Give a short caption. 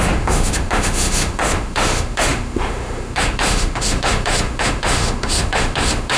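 Chalk writing on a blackboard: quick, faint taps and scratches of the chalk stroke by stroke, in runs broken by a few short pauses.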